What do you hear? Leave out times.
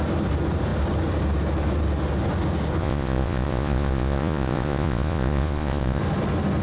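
Small forest-railway diesel locomotive engine running under way, heard loud from inside its cab.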